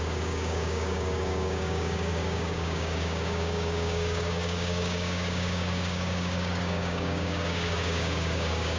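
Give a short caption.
A machine engine running steadily with a deep, even hum.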